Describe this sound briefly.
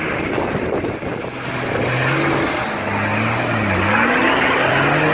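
Nissan Patrol GR Y60 on 40-inch tyres climbing through deep mud ruts: its engine revs hard, rising and falling in pitch, over a heavy hiss of spinning tyres and spraying mud.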